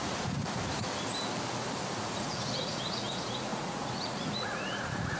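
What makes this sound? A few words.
birds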